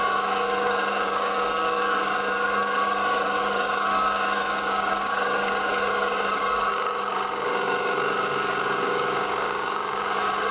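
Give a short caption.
A small bench milling machine runs steadily with an even motor whine. Its spindle cutter is working the rim of a perspex rosette on a rotary table, cutting a wave pattern.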